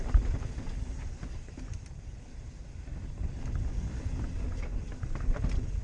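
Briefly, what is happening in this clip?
Wind rushing over a helmet-mounted camera microphone as a Rocky Mountain Slayer full-suspension mountain bike rolls downhill over rock, with a steady rumble from the tyres and sharp knocks and rattles over the bigger rocks.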